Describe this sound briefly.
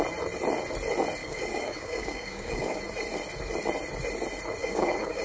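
A two-stone hand quern grinding rice into flour: the upper millstone is turned round by hand on the lower, giving a continuous scraping rumble of stone on stone with grain crunching between.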